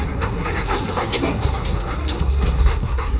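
A dog panting hard from play, with scattered short clicks and scuffs.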